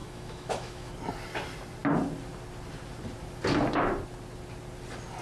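A few scattered knocks and clunks of things being handled and set down on a workbench, the loudest a double clunk about three and a half seconds in.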